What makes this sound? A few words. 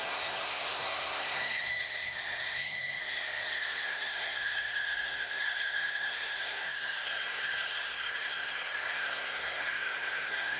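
bandsaw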